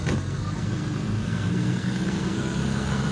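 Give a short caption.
Off-road vehicle engine running steadily.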